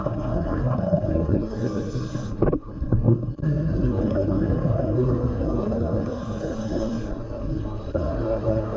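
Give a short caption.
Underwater sound of scuba divers breathing through their regulators: a constant bubbling rumble.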